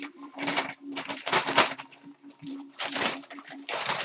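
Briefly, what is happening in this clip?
Plastic mailing bag crinkling and rustling in bursts as hands open it and pull the shorts out.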